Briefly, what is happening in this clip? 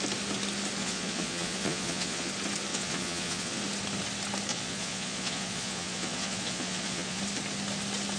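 Steady rain: an even hiss dotted with many small drop ticks.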